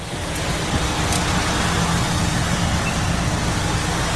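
A car's rear door latch clicks once as the door is pulled open. A steady low rumble runs underneath.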